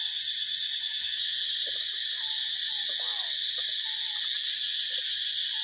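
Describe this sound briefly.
Steady, shrill drone of a forest insect chorus.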